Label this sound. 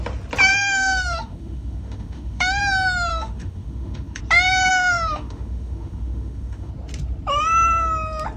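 cat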